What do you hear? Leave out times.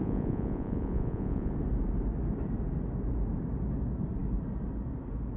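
New York City subway train pulling away down the tunnel. Its steady rumble slowly fades.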